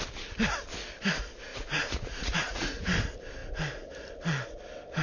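A person breathing hard while running: loud, rhythmic gasping breaths about one and a half per second, each with a short falling voiced edge, with noisy steps over leaf litter.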